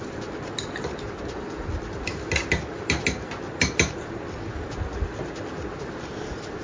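A metal spoon clinking and tapping against a stainless-steel mixer-grinder jar and a small bowl as ingredients are spooned in: a handful of sharp taps, most of them between about two and three and a half seconds in, over a steady low hum.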